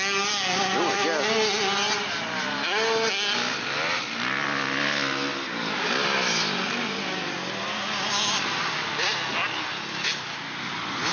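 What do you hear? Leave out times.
Motocross dirt bike engines on the track, revving repeatedly, their pitch rising and falling as the throttle is worked on and off.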